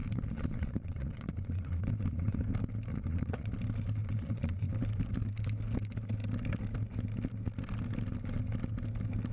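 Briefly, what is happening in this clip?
Riding noise of a cyclocross bike on dirt and grass, picked up by a camera on the handlebar: a steady low rumble from the tyres, wind and frame, with a few sharp knocks from bumps.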